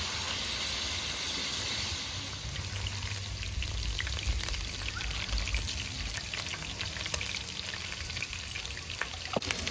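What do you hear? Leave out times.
Meat sizzling as it fries in a pan, with small pops and crackles of spitting fat.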